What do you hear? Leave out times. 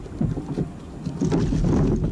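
Wind buffeting the microphone over water lapping against a plastic fishing kayak's hull, with scattered knocks and clunks from gear being handled aboard.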